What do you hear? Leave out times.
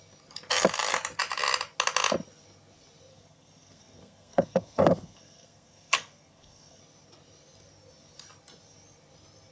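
Handling noises at a workbench while a circuit board is being soldered.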